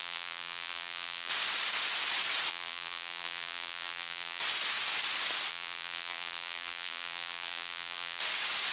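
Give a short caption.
Water drops from a rain fountain falling onto a pool's surface: a dense, steady splashing patter.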